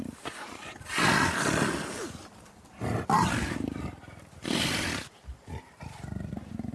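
A big cat snarling and roaring in about four loud bursts, the loudest a little over three seconds in, followed by lower growling that stops near the end.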